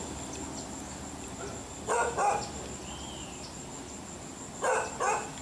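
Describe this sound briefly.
A dog barking: two quick double barks.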